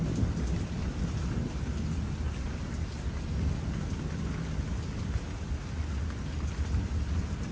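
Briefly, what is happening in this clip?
Steady rain falling.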